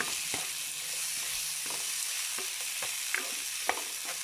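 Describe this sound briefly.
Red onion, garlic and tomato sizzling in oil in a nonstick frying pan as they are sautéed and stirred, with frequent light clicks and scrapes of the utensil against the pan.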